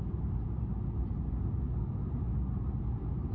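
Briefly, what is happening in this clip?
Steady cabin noise inside an Airbus A220-100 descending on approach: the even rumble of its Pratt & Whitney PW1500G geared turbofan engines mixed with airflow noise, heard from a window seat beside the wing.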